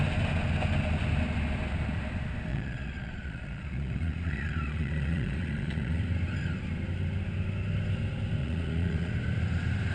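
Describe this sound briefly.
Motorcycle engine running at road speed, with wind rushing over the bike-mounted microphone.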